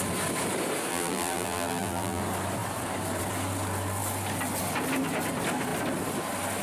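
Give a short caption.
The four-cylinder turbo diesel of a 2008 John Deere 317 skid steer loader running at a steady pitch as the machine drives and turns on gravel.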